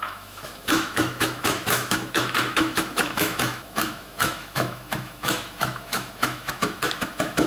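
Kitchen knife chopping almonds on a plastic cutting board: quick, uneven knocks of the blade, about four a second, starting about a second in.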